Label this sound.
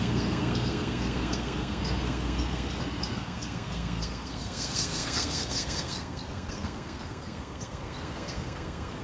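bird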